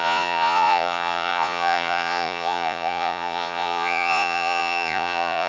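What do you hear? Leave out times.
Voices shouting across an open football ground as a free kick is lined up.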